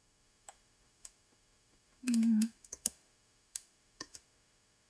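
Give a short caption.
Computer mouse clicking, a dozen or so sharp clicks spread irregularly, as the slideshow computer hangs and fails to advance.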